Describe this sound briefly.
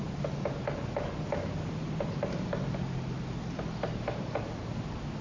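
Japanese green woodpecker pecking at tree bark: short, sharp taps in irregular clusters of four to seven with pauses between, over a steady low hum.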